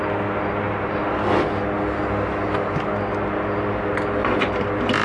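A steady hum in the workshop, with a few faint light clicks near the end.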